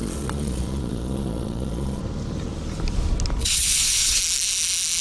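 Steady low rumble of the boat's outboard motor running at trolling speed. About three seconds in, wind buffets the microphone, and a loud steady hiss follows.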